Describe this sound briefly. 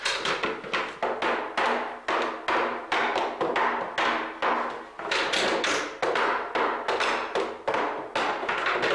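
A cooper's hammer striking metal hoops and tools while setting up a wooden herring barrel.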